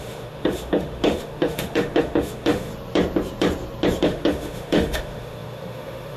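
Chalk writing on a slate-type chalkboard: a quick run of short, sharp chalk strokes and taps as Korean letters are written, stopping about two-thirds of the way through.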